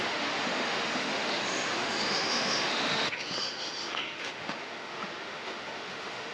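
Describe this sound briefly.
Small birds singing and chirping over the steady rush of a woodland stream. The background changes abruptly several times as separate outdoor recordings follow one another.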